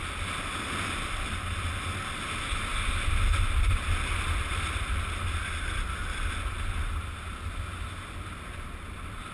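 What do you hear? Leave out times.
Wind rumbling on a GoPro's microphone during downhill skiing, over a steady hiss of skis sliding on snow.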